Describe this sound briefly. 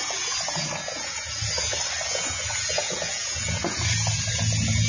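Water poured from a plastic pitcher over a dog in a basin, splashing steadily, with scratchy rubbing and scattered clicks as the wet dog is handled.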